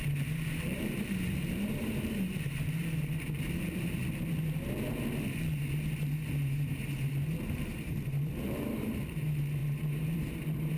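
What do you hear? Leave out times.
Engines of a Motion Powerboats 43GT Shelby SuperCat catamaran running at low speed.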